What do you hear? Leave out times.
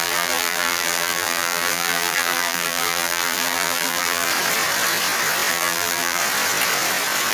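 Heavy rain falling steadily, a dense even hiss, with water pouring off the roof edges.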